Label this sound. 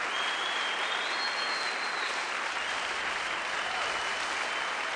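audience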